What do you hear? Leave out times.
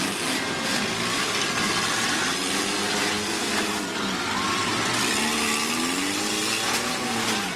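Several small demolition-derby car engines revving up and down over and over as the cars drive and ram one another. A few sharp crashes of metal on metal stand out from the engine noise.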